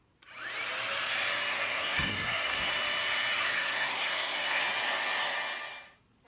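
Dyson Airwrap-style hot air styler (a dupe) running with its blow-dryer attachment. The motor spins up with a rising whine about half a second in, then blows steadily, a whine over the rush of air, and winds down near the end. A brief low rumble comes about two seconds in.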